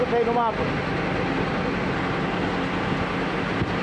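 A motor vehicle's engine running steadily at an even speed, with a short stretch of voice in the first second.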